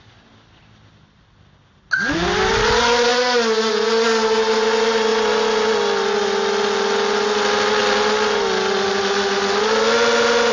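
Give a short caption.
Mini 260-size FPV quadcopter's four DYS 1806 2300KV brushless motors driving Gemfan 5030 propellers, heard from the camera on the quad.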